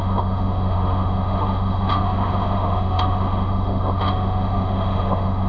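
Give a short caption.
Engine of a 4x4 off-road vehicle running in a steady, even drone while driving, with a few short knocks and rattles.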